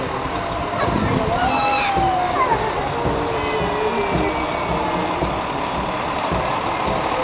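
Diesel lorry pulling a parade float drives slowly past, its engine running steadily under the voices of people on the float and around it; a drawn-out call rises and falls about one and a half seconds in.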